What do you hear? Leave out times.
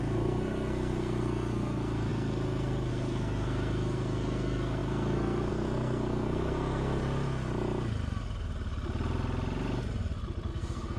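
Suzuki King Quad 400 ASi ATV engine running steadily under load while pushing snow with a front plow blade.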